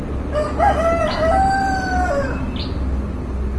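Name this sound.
rooster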